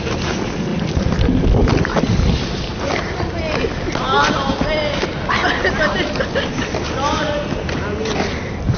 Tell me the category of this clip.
Soundscapes > Urban